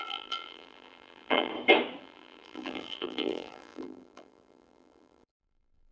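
A metal ladle scraping and knocking against an aluminium pressure-cooker pot while stirring thick cooked rice and lentils, in a few short strokes during the first four seconds.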